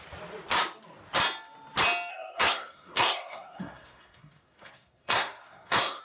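Metal struck hard again and again, each blow ringing on: five clangs about 0.6 s apart, a pause of about two seconds, then two more at the same pace.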